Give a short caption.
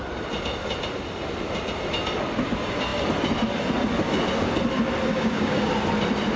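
Korail 311000-series electric multiple unit running past, its motor whine slowly falling in pitch while the rumble grows louder, with repeated clicks of wheels over rail joints.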